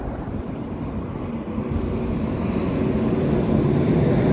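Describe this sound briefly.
Low rumble of passing vehicle traffic with wind on the microphone.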